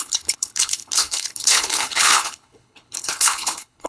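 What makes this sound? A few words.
card pack wrapper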